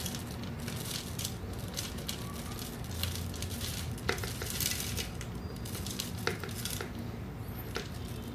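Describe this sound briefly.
Metal spoon scooping and stirring dry rolled oats in a bowl: the flakes rustle and the spoon clicks and scrapes against the bowl in scattered short bursts.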